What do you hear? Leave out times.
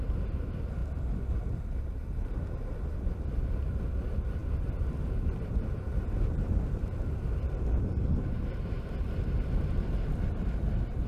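Wind rushing over a bike-mounted camera's microphone, mixed with tyre noise on tarmac, as a bicycle freewheels downhill at speed.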